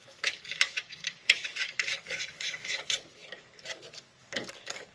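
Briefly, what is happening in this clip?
Hand tools and steel seed-meter parts clinking, knocking and scraping as the meter box is reassembled: a string of short metallic clicks, with a few louder rubbing bursts.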